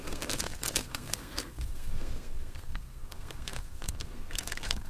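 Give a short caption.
Clear plastic bag crinkling and rustling in hand as it is opened and the replacement lithium battery is taken out.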